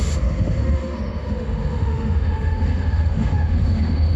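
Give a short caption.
Medway diesel locomotive's engine running with a loud, deep throb.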